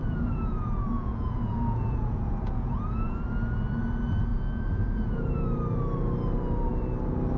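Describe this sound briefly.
Emergency response car's siren on a 999 run, heard from inside the car.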